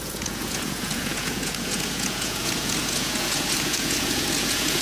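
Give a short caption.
N gauge model train (a 12-car Keikyu 2100 series set) running on its track.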